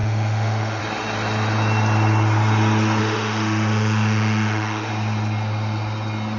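Ryobi 80V HP brushless electric zero-turn mower running with its cutting blades engaged. It makes a steady hum over a rushing noise from the cut grass, which grows louder about one and a half to two and a half seconds in as the mower passes close.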